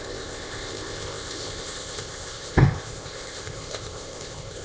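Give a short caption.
Fried balushahi pieces being placed one by one into a glass bowl of sugar syrup.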